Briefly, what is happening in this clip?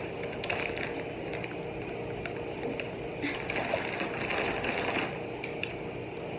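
Crinkling and crackling of plastic-foil chip bags being handled, in two spells with sharp clicks among them.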